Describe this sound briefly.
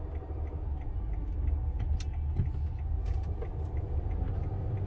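Vehicle cabin noise while driving: a steady low engine and road rumble, with a few scattered light clicks.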